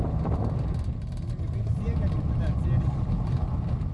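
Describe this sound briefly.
Renault Clio's engine heard from inside the cabin, held in first gear and revving up and down as the car weaves through a tight slalom.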